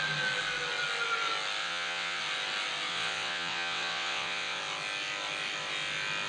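Cordless electric pet clipper running steadily, its blade shaving through a puppy's coat.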